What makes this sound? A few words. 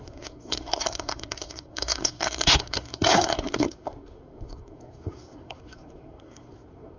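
card pack wrapper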